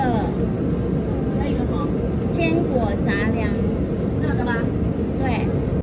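Steady roar of busy street traffic, heaviest in the low end, with a faint steady hum over it. Short snatches of conversation break in above the roar.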